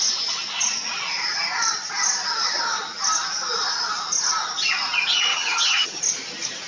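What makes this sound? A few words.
birds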